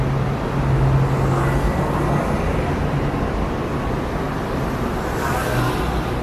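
Street traffic noise with city bus engines running close by: a steady low engine hum fades out about two seconds in, over continuous road noise, with a brief hiss near the end.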